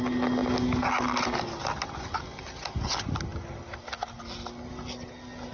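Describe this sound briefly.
Hands unpacking a replacement sensor: a cardboard parts box handled and opened with scattered clicks and rustles.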